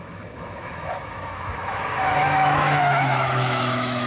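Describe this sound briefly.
Cars driving past on a race track one after another, each engine rising to a peak and fading, its pitch gliding down and up as the car brakes and accelerates through the corners.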